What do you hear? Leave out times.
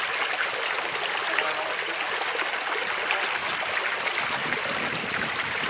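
Small, shallow stream running over stones, a steady babbling of water.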